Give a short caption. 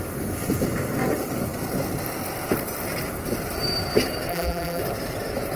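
Container-laden flat wagons of a freight train rolling slowly along the track: a steady rumble of wheels on rail with irregular clicks and clanks.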